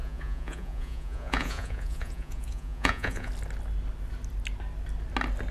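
Close-up eating sounds: chewing and the wet squish of rice being mixed with curry by hand, with three sharp clicks or smacks spaced about a second and a half apart, over a low steady hum.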